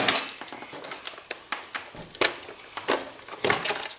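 Plastic clicks and knocks as the top cover of a CPAP machine is worked loose and lifted off, with a few sharper knocks in the second half.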